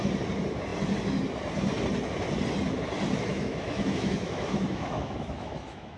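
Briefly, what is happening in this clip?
Blue ICF passenger coaches rushing past at speed, their wheels clattering over the rails in a steady rhythm.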